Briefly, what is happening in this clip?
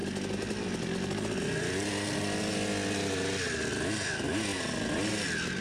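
Enduro dirt bike engine revving up and down over and over as it rides a rough, muddy trail, heard close up from on board.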